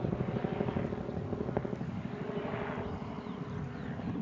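An engine running steadily with a rapid, low, even throb.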